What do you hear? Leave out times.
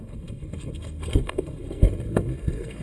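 Handling noise from a GoPro inside an SUV cabin: a steady low rumble with several dull thumps.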